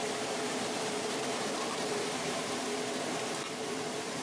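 Steady hiss and hum of a commercial kitchen's gas range as dark sauce is poured into a wok of broth, with a light clink of a utensil about three and a half seconds in.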